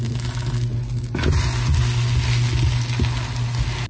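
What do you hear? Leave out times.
Shredded cabbage and carrot sizzling in a nonstick frying pan as a spatula pushes it around, over a steady low hum.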